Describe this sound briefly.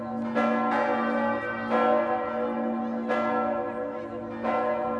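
Several church bells of different pitches swinging and ringing together in a full peal.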